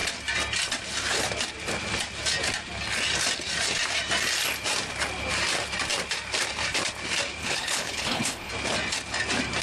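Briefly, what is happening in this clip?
Track crew's steel hand tools (bars, shovels, mauls) clanking and scraping against rails, spikes and gravel ballast: many irregular sharp metallic clinks and knocks. A steady low hum runs underneath.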